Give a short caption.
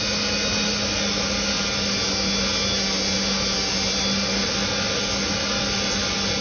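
A small motorised workshop tool running, a steady hum over hiss.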